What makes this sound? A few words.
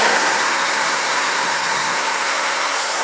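car engine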